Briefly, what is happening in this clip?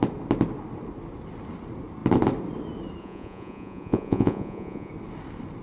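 Many distant fireworks going off at once.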